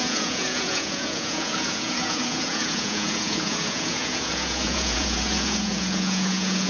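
Heavy hail and rain pelting clay tile roofs and the balcony, a loud, steady, dense clatter and hiss. A low rumble comes in about four and a half seconds in and fades a second and a half later.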